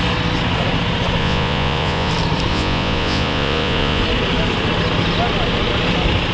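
Large diesel coach engine idling steadily close by, a constant low hum with no revving.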